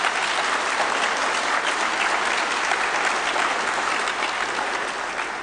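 Audience applauding: dense, steady clapping from many hands that eases off slightly near the end.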